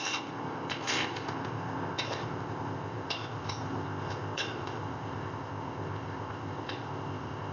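Metal cutlery clinking against ceramic: a fork and serving spoon knocking on a plate and serving dish, a handful of light clinks, the loudest at the start and about a second in, then sparser ones. A faint steady low hum runs underneath.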